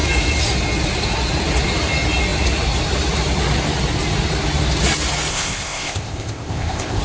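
Woodmaster automatic two-head drilling and insert-nut machine running, its electric drill motors humming steadily. About four and a half seconds in there is a loud hiss lasting about a second.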